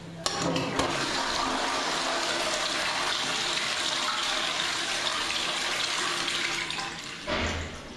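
Wall-hung Allia Paris toilet flushed by a Geberit Giant push button: a click about half a second in, then water rushing loudly into the bowl for about six seconds. A brief surge comes near the end, and the flush then dies down to a fainter hiss.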